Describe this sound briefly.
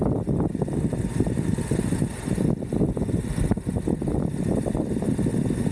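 Continuous wind buffeting on the microphone and a steady low rumble of wheels on the road while riding an Exway Atlas Pro 4WD electric skateboard.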